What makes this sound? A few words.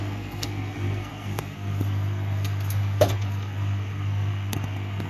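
washing machine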